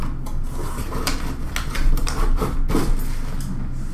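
Scattered light clicks and taps of hands handling a cardboard memorabilia box and fitting its lid on, over a steady low room hum.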